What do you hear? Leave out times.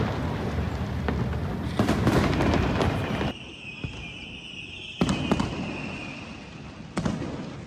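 Fireworks display: a dense run of crackling bursts.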